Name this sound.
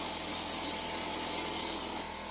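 texture sprayer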